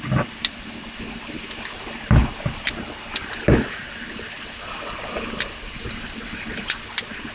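Two sharp knocks about a second and a half apart, with several lighter clicks scattered around them: a cordless brad nailer and cedar plywood panels being worked on a cabinet.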